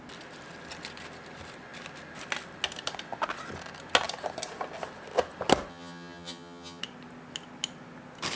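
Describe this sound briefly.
Kitchen food prep with stainless steel bowls: a bowl and utensil scraping and clinking.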